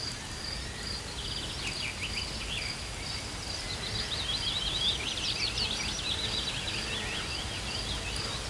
Vogelsang, Zehdenick, Germany - Drones zing and a Black Woodpecker hammers at the top of a dead tree
Visiting the abandoned exSoviet base of Vogelsang in 2020. My first trip outside Berlin during the Covid-19 pandemic. The train journey was better than expected. It was not so crowded and everyone wore a mask. Otherwise as normal. Sadly returning traffic in the city has brought back the pollution, so it was good to be in the forest and breath clean air again. Good weather too, pleasantly warm and a fresh breeze that constantly fluttered the leaves. Others were here too, flying drones that sound like overgrown mosquitos or just wandering.
There seemed to be a greater variety of wildlife than usual. Maybe they hav been less disturbed during the corona lockdown. For the first time I saw wild boar, a large tusked male with a much smaller female. These are big animals, but they moved away quickly after seeing us. A black woodpecker - the largest of the family - was another first. It's drumming on a dead tree was the loudest sound in the forest.
29 May 2020, 16:31